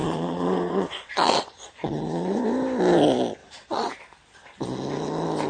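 Devon Rex kitten growling over raw meat: three drawn-out growls, each more than a second long, rising and falling in pitch, with a short sharp burst of noise about one and a half seconds in.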